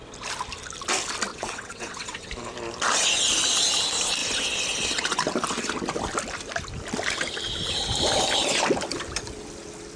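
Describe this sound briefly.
Water splashing and bubbling as a scuba diver goes under, with his bubbles breaking the surface.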